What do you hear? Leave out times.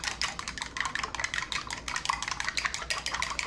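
Chopsticks beating eggs in a small enamel bowl.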